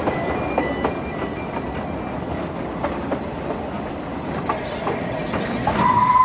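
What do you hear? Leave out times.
Ffestiniog Railway steam locomotive Welsh Pony running, heard close up from its tender: a steady running noise with the clatter of the wheels.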